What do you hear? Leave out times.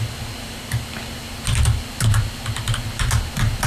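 Typing on a computer keyboard: bursts of quick keystrokes with short pauses between them.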